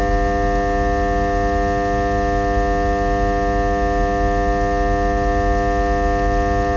Weißwasser, Germany - Transformer house 1 - electrical hum
The electricity drives water pumps that keep the mine from flooding.
Weißwasser/Oberlausitz, Germany, October 2016